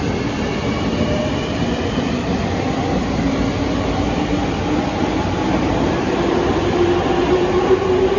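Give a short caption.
E653 series electric train pulling out of the platform and accelerating: the whine of its traction motors climbs steadily in pitch.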